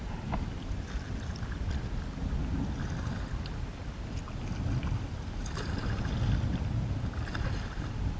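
Kayak paddle strokes dipping and splashing in the water several times, over a steady low rumble of water and wind around the boat.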